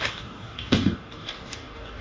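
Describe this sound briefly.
Painter's tape being pulled off the roll, torn and pressed down around a plastic headlight: scattered crackling and light ticks.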